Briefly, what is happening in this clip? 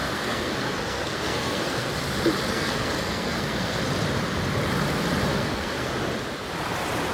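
Steady wash of lake water lapping at the shore, with some wind on the microphone.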